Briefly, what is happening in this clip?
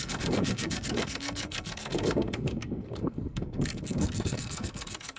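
Socket ratchet clicking rapidly as it runs the nuts down on the battery hold-down bracket's J-bolts.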